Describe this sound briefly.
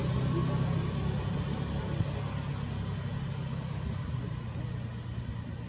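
A low, steady engine hum, like a motor vehicle idling, slowly growing quieter.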